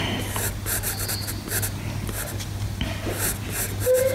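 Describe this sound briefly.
Graphite pencil drawing on sketchbook paper: faint scratching of short strokes.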